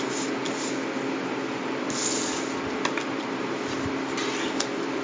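Tarot cards handled and laid on a table: a soft swish of a card about two seconds in and a few light ticks, over a steady low hum.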